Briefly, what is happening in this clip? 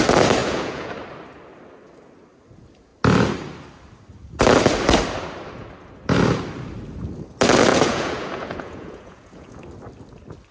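Compound of two 25 mm fan-cake fireworks batteries firing white strobe stars.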